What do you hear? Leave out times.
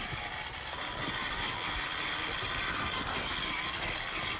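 Axial Capra 1.9 RC trail buggy crawling over rough ground: its geared drivetrain running, with scattered crackles of tyres and chassis on rocks and leaves.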